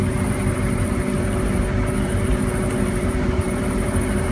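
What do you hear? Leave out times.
Steady low background rumble with a faint hum, with no thunderclap or other distinct event.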